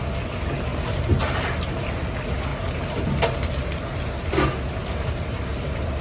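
Starch-coated chicken thigh pieces deep-frying in a large wok of oil, sizzling and bubbling steadily over the low roar of a gas wok burner. A metal ladle stirring the oil adds a few brief scrapes and knocks, about one, three and four seconds in.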